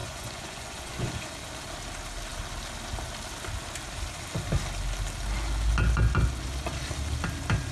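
Chicken and brain qeema sizzling in a pan while a wooden spoon stirs it, with a steady hiss. About five and a half seconds in comes a quick cluster of sharp knocks, with a few single taps around it, as the spoon hits the pan.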